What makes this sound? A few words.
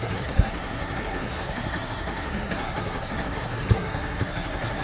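motorcycle engine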